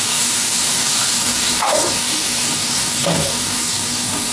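Chopped onion sizzling steadily in hot oil in a pan as it is stirred, with two sharp clanks of the spatula against the pan, about two seconds in and again a second and a half later.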